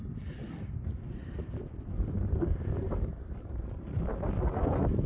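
Wind buffeting the phone's microphone in a snowstorm: an uneven, gusty low rumble.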